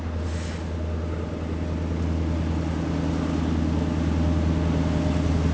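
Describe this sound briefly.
Diesel-electric locomotive 4307 of an oil tank train approaching and passing, its engine drone growing louder.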